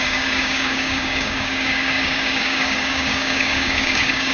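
Electric hand mixer running steadily, its beaters whipping egg yolks with a little warm water until creamy in a glass bowl. A steady motor hum, with a couple of brief clicks.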